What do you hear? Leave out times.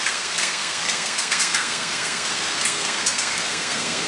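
Rain shower falling steadily, with many sharp drop ticks scattered through it.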